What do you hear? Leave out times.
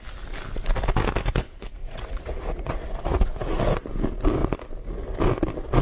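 Biting and chewing big mouthfuls of refrozen shaved ice.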